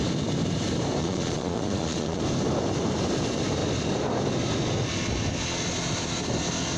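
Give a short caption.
Wind buffeting the microphone and road noise from a moving vehicle: a steady, loud rushing that does not let up.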